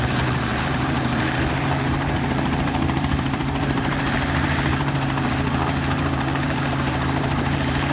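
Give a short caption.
Robinson R44 light helicopter running on the ground with its main rotor turning, a steady engine and rotor drone.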